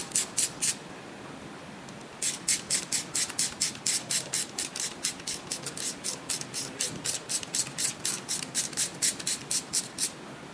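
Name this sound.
ratchet wrench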